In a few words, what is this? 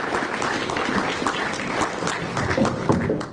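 audience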